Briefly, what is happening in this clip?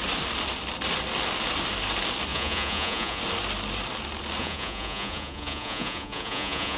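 Heavy rain pelting a car's windshield and roof, heard from inside the cabin, with tyre spray and road noise from the wet road underneath.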